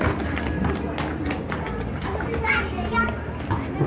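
Young children at play: their voices calling and chattering, with the quick slap of sandals on concrete as they run.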